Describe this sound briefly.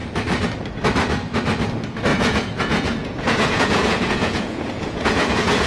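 Steel wheels of a passing double-stack container train, Norfolk Southern 277, clattering fast and continuously over the track and the diamond crossing, over a steady rolling rumble.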